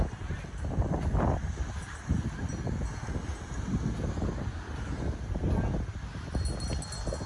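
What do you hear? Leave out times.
Footsteps in soft sand and wind buffeting the microphone, uneven thumps and gusts, with indistinct voices in the background.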